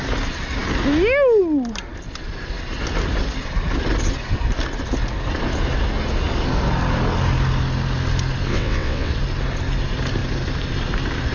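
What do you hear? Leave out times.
A mountain bike running down a dirt trail: tyres rolling and rattling over the dirt, with strong wind noise on the action camera's microphone.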